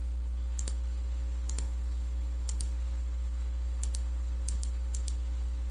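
Computer mouse clicking several times, each click a quick press-and-release pair, over a steady low electrical hum that is the loudest sound throughout.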